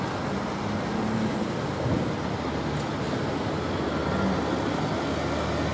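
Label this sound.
concrete pump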